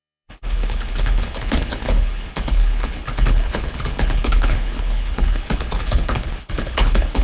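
Typing on a computer keyboard: a quick, uneven run of key clicks that starts about half a second in and keeps going, as a short sentence is typed.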